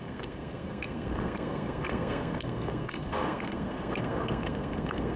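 Close-up chewing of a mouthful of shawarma: scattered soft, wet mouth clicks and smacks.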